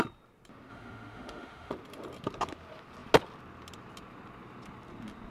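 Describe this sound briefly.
Freestyle scooter clacking and knocking on pavement.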